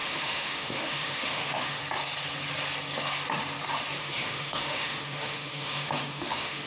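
Chopped tomatoes and onions frying in hot oil in a metal pressure-cooker pot, sizzling steadily while a wooden spatula stirs them, with scattered sharp taps and scrapes of the spatula against the pot.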